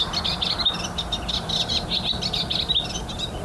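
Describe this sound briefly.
A small grey-brown warbler singing.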